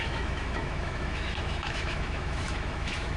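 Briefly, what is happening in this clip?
Kitchen handling sounds while food is prepared on a wooden cutting board.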